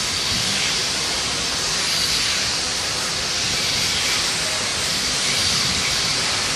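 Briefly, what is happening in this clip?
Stanier Black Five 4-6-0 steam locomotive 45305 letting off steam.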